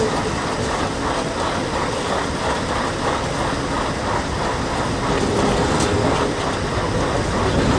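Steady running noise of a train, a continuous rumble with faint regular clatter.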